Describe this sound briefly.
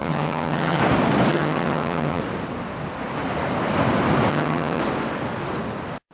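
Ocean surf.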